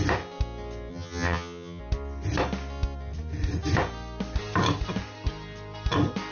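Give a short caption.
Broad kitchen knife slicing a carrot on a wooden cutting board.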